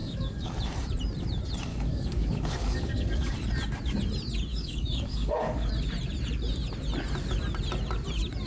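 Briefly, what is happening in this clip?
Chickens: steady high-pitched peeping throughout.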